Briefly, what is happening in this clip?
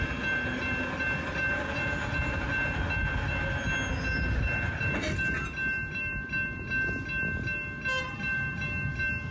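Grade-crossing warning bells ringing steadily while a light rail train approaches.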